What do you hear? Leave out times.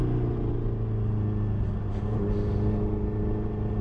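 Honda CBR650R inline-four motorcycle engine, fitted with a MIVV MK3 full exhaust system, being ridden.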